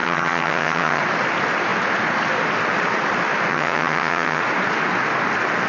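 A large audience applauding, many people clapping together at a steady level.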